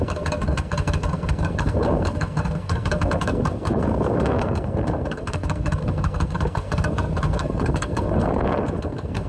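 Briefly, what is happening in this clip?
Trabant 600's two-cylinder two-stroke engine idling, heard from close to the exhaust, with the sound swelling briefly now and then.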